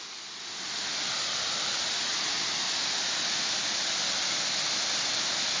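Waterfall cascading over rock slabs: a steady rush of white water, getting louder about a second in and then holding level.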